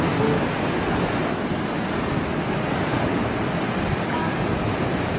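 Sea surf breaking on a sandy beach and around rocks, a steady, even rush of waves.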